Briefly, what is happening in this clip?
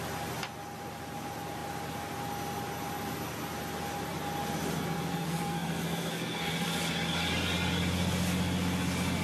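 Wind and rushing water on a moving boat.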